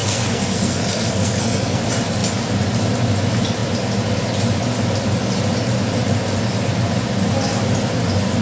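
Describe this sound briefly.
Chopped onions frying in oil in an aluminium kadai, stirred with a metal spatula, over a steady low rumble.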